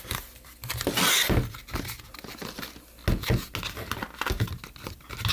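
Cardboard sleeve being worked off a tablet box: irregular scraping and rubbing of paperboard with scattered clicks and knocks as the box is handled. The longest, loudest scrape comes about a second in. The sleeve is a tight fit.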